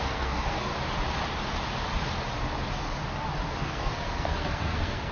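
Steady city street ambience: a constant hiss and low rumble of traffic.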